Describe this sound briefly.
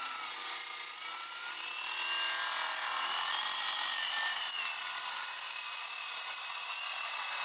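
Corded circular saw cutting through the thin sheet-metal top of a boat fuel tank.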